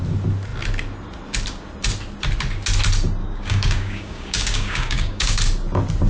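Computer keyboard typing: short irregular runs of keystrokes that stop a little after five and a half seconds in, over a faint low steady hum.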